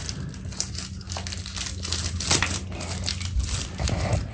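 Thin plastic wrapping crinkling in irregular bursts as it is handled and picked at on a small plastic candy toy.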